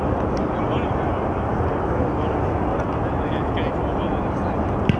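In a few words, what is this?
outdoor ambience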